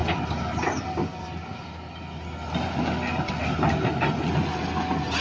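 Toy excavator's small electric motor and plastic gears running with a steady hum, with irregular clicks and rattles as the arm moves.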